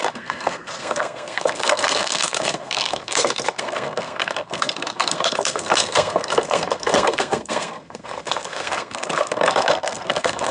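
Clear plastic toy packaging crinkling and crackling irregularly as it is handled and pulled apart by hand, a little quieter for a moment just past the middle.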